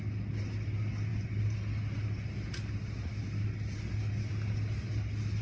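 Automatic car wash heard from inside the car: cloth wash strips and water spray swishing over the body above a steady low hum, with one sharp tick about halfway through.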